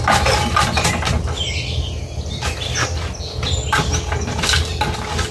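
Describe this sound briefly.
Small Harbor Freight 1¼ cubic-foot electric cement mixer running with a steady low hum, with irregular clatters and scrapes from the drum as the concrete mix tumbles. Birds chirp now and then.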